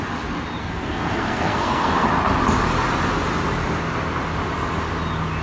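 Road traffic: a vehicle passes on the road, its noise swelling to a peak about halfway through and then easing off, over a steady low engine hum.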